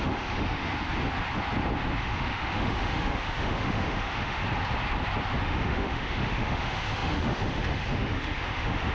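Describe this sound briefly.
Wind buffeting the microphone of a camera on a bicycle ridden at race speed: a steady, loud rushing noise with a heavy, fluttering low rumble.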